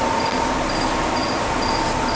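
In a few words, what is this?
cricket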